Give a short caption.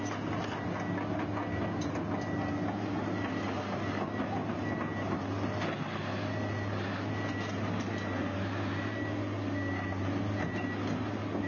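Komatsu PC210 hydraulic excavator running, its diesel engine steady under the evenly repeating high beep of its travel alarm.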